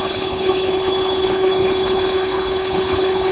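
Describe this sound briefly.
Wet/dry shop vacuum running steadily as the suction source of a bucket bee vacuum, drawing air and bees through the hose, with a steady hum and a high whine.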